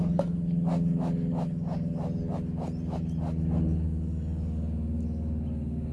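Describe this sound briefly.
Honeybees buzzing in a steady hum around an open hive.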